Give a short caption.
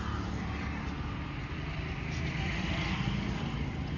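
Road traffic rumbling steadily.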